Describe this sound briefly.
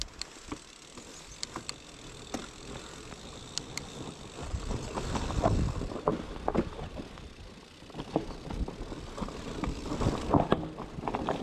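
Bicycle being ridden over a rough trail.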